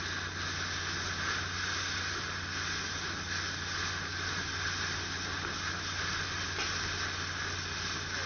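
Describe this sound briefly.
Motorboat engine running steadily under way while towing a board rider.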